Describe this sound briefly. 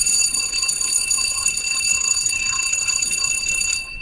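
Electric warning bell at a ship lock ringing continuously, signalling that the lock gates are moving.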